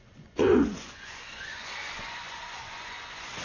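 Abrupt start of a new recording about half a second in, with a brief loud burst, then continuous crinkling and rustling of tissue and wrapping paper as a present is unwrapped.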